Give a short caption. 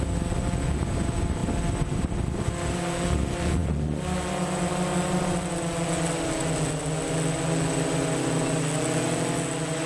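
DJI Phantom FC40 quadcopter's motors and propellers whining in flight, heard from the onboard camera, several tones drifting up and down in pitch together as the drone manoeuvres.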